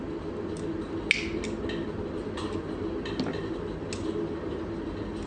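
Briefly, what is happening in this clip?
Clicks and knocks of a screwdriver and plastic switch-board parts being handled on a wooden table.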